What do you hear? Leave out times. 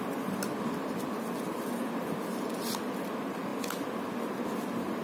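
Tarot cards being handled and laid out on a table: a few short clicks and snaps.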